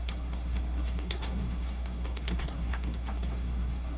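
Typing on a computer keyboard: keys clicking in short irregular runs, over a steady low electrical hum.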